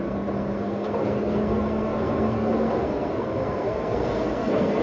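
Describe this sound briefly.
Tosaden streetcar running along the track below.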